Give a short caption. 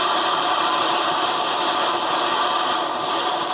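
MAPP gas torch burning steadily into a small firebrick forge, a constant rushing hiss, while a blade held in tongs heats for hardening.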